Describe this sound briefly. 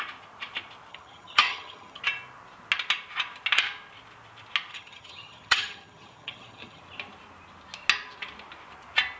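A bicycle wheel being trued in a truing stand: a spoke key turning the spoke nipples and the wheel being spun give a run of irregular, sharp metallic clicks and taps. A low hum comes and goes.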